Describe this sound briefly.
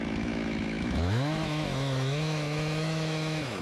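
Chainsaw engine running steadily with a slightly wavering pitch.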